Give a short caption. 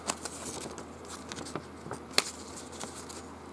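A folded paper rules leaflet being unfolded and handled.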